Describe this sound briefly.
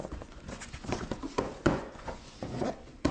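Cardboard sneaker boxes being handled: a string of knocks, bumps and scuffs as the boxes are picked up, turned over and set down against one another.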